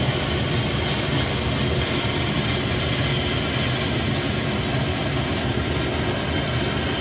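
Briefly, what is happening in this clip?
Steady aircraft turbine noise on an airport apron: a high, even whine over a broad rumble that does not change.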